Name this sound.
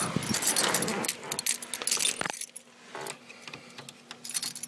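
car engine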